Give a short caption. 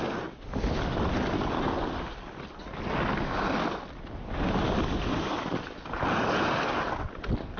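Head alpine skis carving turns down a churned snowy piste.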